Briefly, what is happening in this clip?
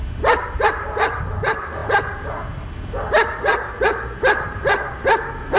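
A dog barking repeatedly in protection training.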